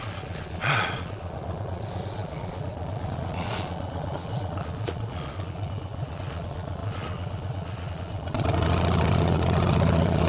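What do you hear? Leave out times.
Harley-Davidson Street Bob's V-twin engine running at low speed on a loose stony track.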